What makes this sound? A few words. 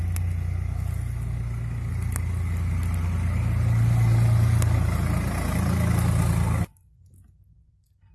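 ladle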